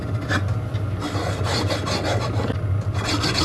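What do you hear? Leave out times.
Lathe castings being scoured by hand to clean off light surface rust.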